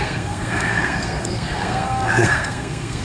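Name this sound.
ambience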